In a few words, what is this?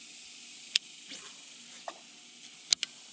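insects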